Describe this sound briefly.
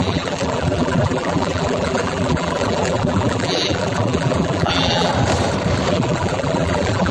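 A vehicle engine running steadily on the move, with a few sharp knocks or clicks along the way.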